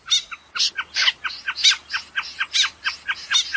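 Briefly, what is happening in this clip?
Snipe calling.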